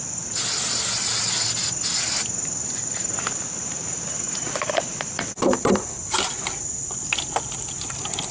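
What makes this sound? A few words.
spray can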